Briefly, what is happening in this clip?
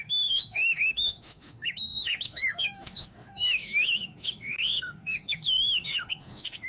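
Oriental magpie-robin singing loudly, an almost unbroken run of fast, varied phrases that slide up and down in pitch, with one short lull late on.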